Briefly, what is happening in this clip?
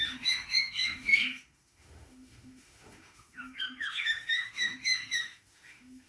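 A flock of budgerigars chattering in repeated bursts of rapid, scratchy warbling calls, with occasional wing flutters.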